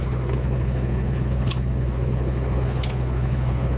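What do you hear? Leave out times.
A fire pumper truck's Cummins diesel engine idling steadily, with a few short clicks and taps over it.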